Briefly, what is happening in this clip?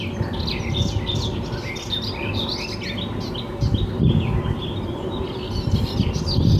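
Songbirds chirping continuously while the century-old funicular car runs up the track towards its upper station.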